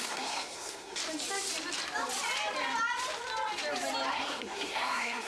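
A crowd of children talking and calling out over one another, many high voices overlapping without a break.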